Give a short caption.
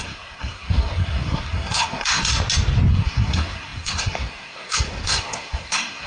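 Close-miked eating sounds: chewing and mouth noises picked up by a clip-on microphone on the eater's shirt, with scattered sharp clicks of chopsticks and fork against the plate as fried noodles are picked up.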